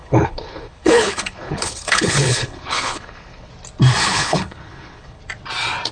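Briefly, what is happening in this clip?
Irregular metal knocks, clanks and scraping as a heavy starter motor is worked up into place on an old bulldozer's engine by hand, a few of the knocks with a dull thud.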